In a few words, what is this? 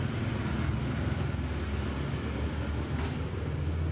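traffic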